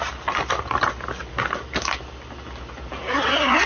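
Small crinkling rustles and clicks of a zippered fabric tote being handled and turned over, with a longer soft rustle near the end.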